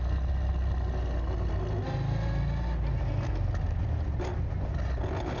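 The 1928 Isotta Fraschini Tipo 8A's straight-eight engine pulling the car along the road, heard from on board as a steady low rumble mixed with road noise.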